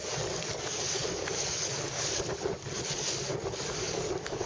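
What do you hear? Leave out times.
Strong wind buffeting the microphone in a loud, steady rush broken by frequent gusty blasts, over the rush and slap of choppy water.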